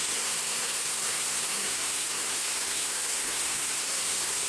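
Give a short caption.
Steady rushing of a waterfall: an even, unbroken noise of falling water.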